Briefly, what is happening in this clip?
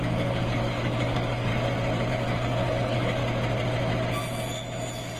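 Bandsaw running with a quarter-inch blade cutting through a block of basswood: a steady motor hum under the noise of the blade in the wood.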